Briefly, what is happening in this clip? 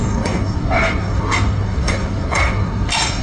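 Repeated sharp clicks and knocks from a steel pull-up station as a man does pull-up reps on it, a few of the knocks louder, over a steady low hum.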